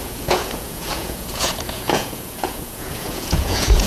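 Footsteps on an indoor floor: a few light, spaced steps, with a low rumble of camera handling building near the end.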